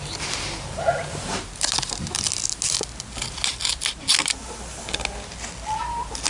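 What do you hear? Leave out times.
Hand-work with a thin brass sheet and a paper template on a steel plate: scattered sharp taps and clicks of the metal being set down and handled, with stretches of paper and tape rustling.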